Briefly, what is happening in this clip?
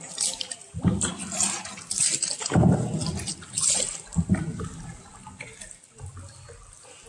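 Water on an underground river splashing and dripping in quick, irregular splashes.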